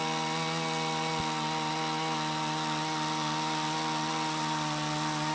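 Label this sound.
chainsaw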